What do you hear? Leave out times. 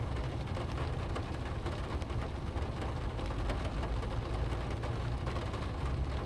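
Car driving in rain, heard from inside the cabin: a steady low road and engine rumble under an even hiss of rain on the windscreen and tyres on the wet road.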